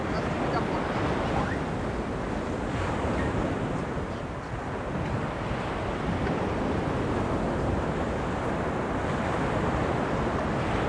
Soundscapes > Urban
AMB Calella beach waves German tourists LR
Calella beach with German speaking tourists.
barcelona, calella, catalunya, field-recording, german, stereo, tourists, waves